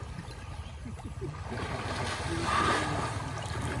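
River water sloshing and splashing as elephants swim through it, with a louder surge of splashing about two to three seconds in.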